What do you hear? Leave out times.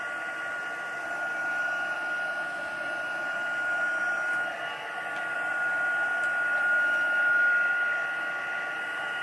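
Handheld craft heat gun running steadily, a high whine over a rush of air, drying water-dampened journal paper.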